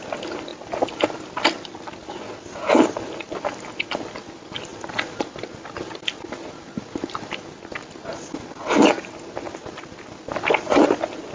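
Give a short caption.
A person slurping and chewing thick noodles in black bean sauce (zhajiangmian), close to the microphone.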